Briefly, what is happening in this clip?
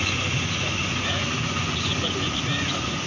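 A vehicle engine idling steadily close by, with faint background chatter of people.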